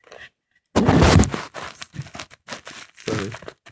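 Loud rustling and scraping from hands handling close to the microphone, with the biggest bursts about a second in and again near the end.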